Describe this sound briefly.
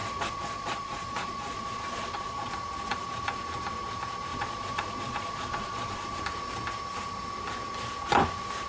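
Hand screwdriver working the screws of a metal deadbolt strike plate in a wooden door frame: irregular small clicks and scrapes of metal on metal, with a few sharper knocks.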